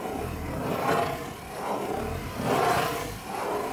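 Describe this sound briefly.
Fingernails scratching in circles on the lid of a corrugated cardboard Pizza Hut pizza box, close to the microphone.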